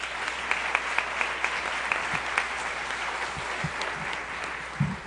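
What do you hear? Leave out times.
Audience applauding in a large room.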